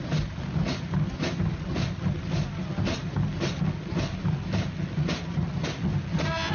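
Marching band drum section playing a steady cadence, about two strokes a second, with deep drums and sharp high hits on the beat. The brass comes in near the end.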